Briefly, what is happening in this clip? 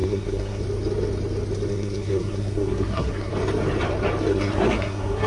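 Miele W1 front-loading washing machine running a wash.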